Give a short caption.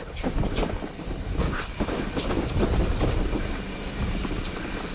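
Mountain bike ridden fast on a dirt singletrack trail: tyres rolling on dirt under a constant rushing noise, with the frame and parts rattling and knocking over bumps and roots throughout.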